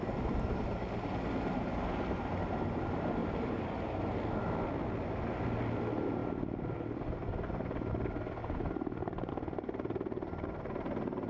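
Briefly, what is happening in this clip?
Erickson S-64 Air Crane (Sikorsky Skycrane) helicopter running, with its twin turboshaft engines giving a steady high whine over loud, continuous rotor and engine noise.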